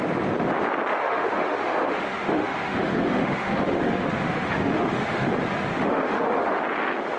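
ACE backhoe loader's diesel engine running hard under load, with its hydraulics working as the backhoe digs and dumps soil. It makes a dense, steady machine noise with no pauses.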